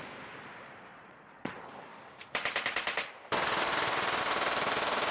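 Handgun with a drum magazine firing on full auto: a few shots at the start that ring out and fade, a single shot, a quick burst of about eight rounds, then, about three seconds in, one long unbroken stream of fire.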